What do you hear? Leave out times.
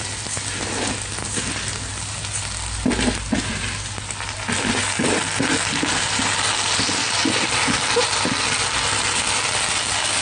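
Uncooked rice frying in hot oil with whole garam masala in a pot.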